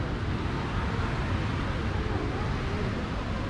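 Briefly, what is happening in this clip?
Steady outdoor city ambience: a low rumble of traffic and wind with faint voices of passers-by.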